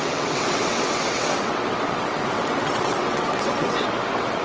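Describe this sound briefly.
JR 185 series electric train standing at a station platform, its equipment giving a steady running noise.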